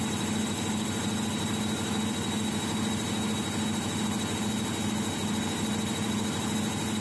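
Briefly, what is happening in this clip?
Indesit front-loading washing machine spinning an unbalanced load: a steady motor hum with a thin high whine, and a low drone that swells and fades in a regular pulse as the off-centre drum turns.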